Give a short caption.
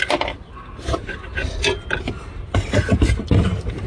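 Hand socket ratchet clicking in short, irregular runs, with metal tool clinks, as a 10 mm bolt on the horn mounting is worked loose.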